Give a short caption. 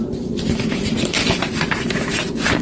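Paper rustling and crinkling as a folded letter and stickers are pulled out of an opened paper envelope, in a run of short, sharp scrapes.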